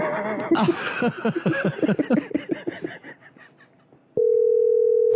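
Laughter over the phone line fading out over the first three seconds, then a steady single-pitch telephone tone comes on about four seconds in and holds.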